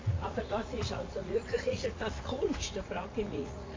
Marzili; Ist das Kunst?
Kunstbegehung von zwei alten Damen im Marzili, Kennerinnen des Bades, Kommentar zur Ausstellung Jetzt Kunst 2011